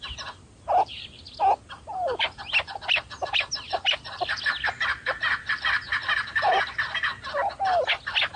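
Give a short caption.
Chukar partridges calling: long, rapid runs of short clucking notes.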